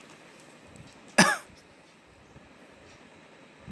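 A single short cough about one and a half seconds in.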